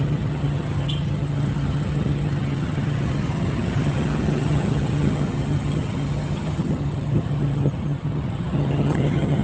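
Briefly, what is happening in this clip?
City road traffic, with a steady rumble of engines and tyres heard from a moving vehicle.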